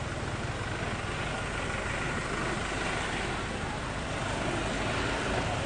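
Slow, congested street traffic: vehicle engines running with a steady low drone, a heavy truck among them.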